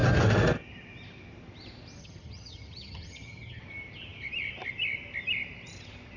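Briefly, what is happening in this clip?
A garbage truck's engine running.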